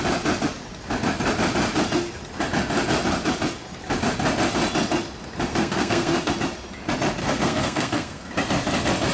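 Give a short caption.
Steel wheels of loaded coal hopper cars clattering over a rail crossing diamond as a freight train passes.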